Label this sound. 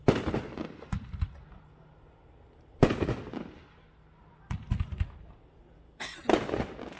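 firework cake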